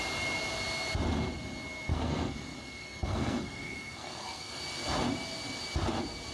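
Boneshaker jet truck's jet engine running with a steady high whine, afterburner lit, while about five deep thumps, irregularly spaced roughly a second apart, come as fireballs shoot from its two stacks.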